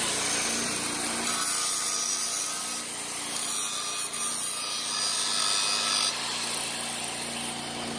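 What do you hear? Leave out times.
Angle grinder with its disc pressed against the steel edge of a tractor loader bucket, grinding metal continuously.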